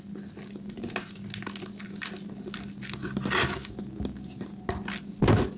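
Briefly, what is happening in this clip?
Gym chalk balls crushed and crumbled by hand in a bowl of chalk powder: continuous small crunches and crackles.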